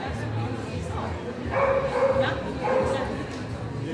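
A dog barking: a short run of barks about two seconds in, then one more about a second later.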